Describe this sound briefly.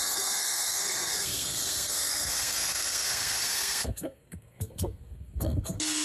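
Pressure washer jet spraying water against an RV's body, a steady hiss of water striking the panels during the rinse-down.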